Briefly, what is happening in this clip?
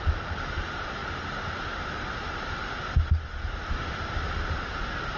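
Steady, loud rush of water from a FlowRider surf machine pumping a thin sheet of water up its padded ride surface. A few brief low thumps break in past the two-thirds mark.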